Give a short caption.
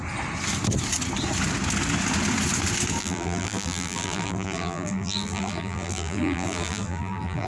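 Domestic pigeons in a loft, with wings flapping and birds cooing.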